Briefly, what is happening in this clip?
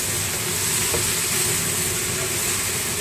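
Diced chicken and beef sizzling steadily as they fry in oil in a non-stick (Teflon) pan, turned with a wooden spatula.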